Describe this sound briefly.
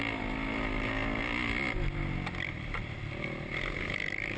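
Racing quad (ATV) engine heard on board, revving up and dropping back again and again as the rider accelerates, shifts and backs off for corners.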